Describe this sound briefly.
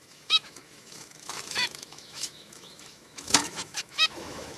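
Zebra finch in a wire cage: scattered wing flutters and small clicks of the bird hopping on the wire and plastic, with a few short high chirps.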